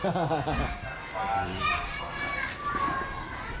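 Background chatter of several voices, some of them high-pitched and child-like, talking and calling out.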